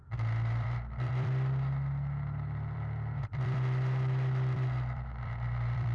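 Motorcycle engine running at a steady cruising speed with wind rush, a constant low drone. It breaks off abruptly for an instant about four times and picks up again.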